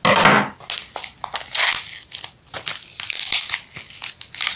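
A paper blind-bag packet being cut with scissors and then crinkled and torn open by hand: irregular paper rustles and crackles, the loudest about half a second in.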